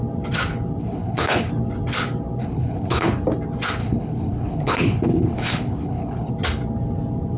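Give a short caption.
Nerf blaster firing foam darts at cardboard box targets: dozens of sharp clacks and knocks at irregular intervals, some in quick pairs, mixing the blaster's shots with darts hitting the targets and knocking some over.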